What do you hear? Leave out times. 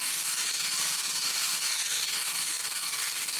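Weima WM 900 tiller's 7 hp engine running steadily while the tiller works its rotary tines through the soil.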